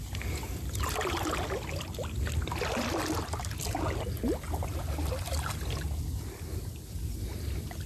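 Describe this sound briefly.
Pond water splashing and sloshing around a man wading waist-deep while handling a gill net.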